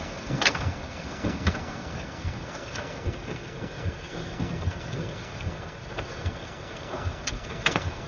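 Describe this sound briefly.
Heavy rain beating on a car's roof and body, heard from inside the cabin, with several sharp knocks of hailstones hitting the car.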